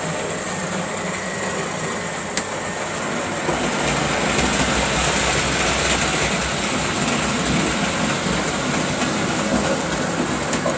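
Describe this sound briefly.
Märklin H0 model SBB Crocodile locomotive running with its freight train.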